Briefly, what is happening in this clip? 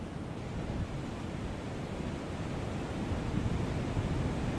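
River Ribble in flood at Langcliffe weir, swollen after days of rain.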